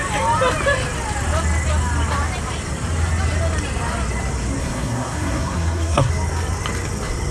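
Indistinct background voices of people talking, over a low rumble that swells a few times, with one sharp knock near the end.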